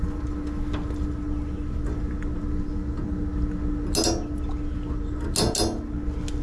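Hands working wiring and a plug connector inside an outdoor condensing unit: small metallic clicks and clinks, with sharper knocks about four seconds in and twice more about a second later, over a steady low hum.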